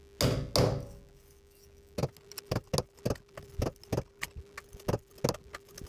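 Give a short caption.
Hammer tapping the back of a flat-blade screwdriver held in pliers, chiselling a hole into a plastered brick wall: short bursts of light blows, with metal clinking and scraping as the screwdriver is twisted in the hole between bursts.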